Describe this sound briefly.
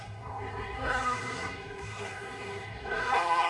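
Car horns honking over and over in the slow traffic.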